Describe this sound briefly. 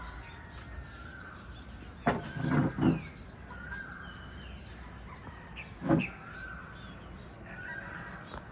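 Rural evening ambience: a steady high-pitched insect drone with faint bird calls.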